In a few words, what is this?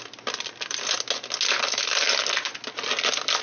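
plastic packaging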